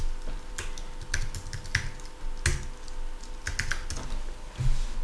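Computer keyboard typing, keystrokes coming singly and in short irregular runs with pauses between them.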